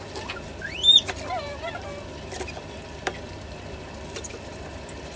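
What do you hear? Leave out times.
Chef's knife chopping green onions on a wooden cutting board, a few scattered knocks.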